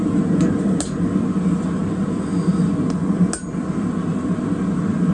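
Hand hammer striking a centre punch on red-hot rebar on an anvil, punching the eyes into a forged snake head: a few separate sharp metallic strikes over a steady low roar.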